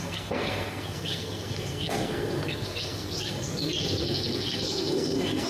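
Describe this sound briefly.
Wild birds chirping.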